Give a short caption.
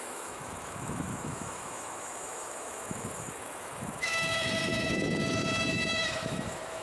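Distant DPL1 diesel multiple unit sounding its horn.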